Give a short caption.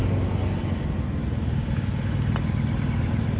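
Steady low rumble of outdoor background noise.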